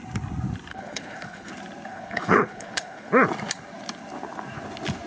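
Hunting dog barking twice, each bark a short call rising and falling in pitch, during a wild boar drive, with a few faint sharp clicks around it.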